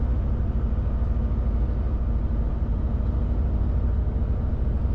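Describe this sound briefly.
Heavy truck's diesel engine heard from inside the cab, a steady drone under load whose pitch steps up and down as the driver changes gear. A few sharp clicks and a short hiss of air come through over the drone.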